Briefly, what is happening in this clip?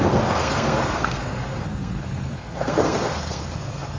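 A person jumping into a swimming pool.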